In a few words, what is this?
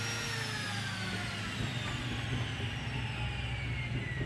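angle grinder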